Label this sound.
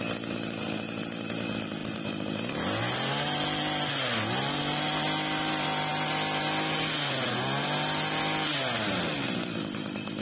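brush cutter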